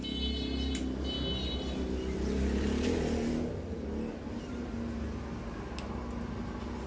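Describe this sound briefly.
A motor vehicle's engine running nearby.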